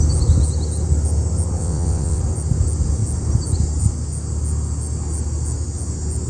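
Steady insect chorus: a high trill pulsing about three times a second over a low rumble, with a few brief faint bird chirps.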